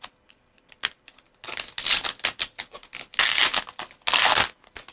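A foil trading-card pack wrapper being torn open by hand and crinkled: a few faint clicks, then three loud crackling tears over the last few seconds.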